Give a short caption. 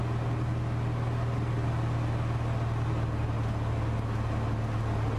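Cessna 170's six-cylinder engine and propeller droning steadily, heard from inside the cabin in flight.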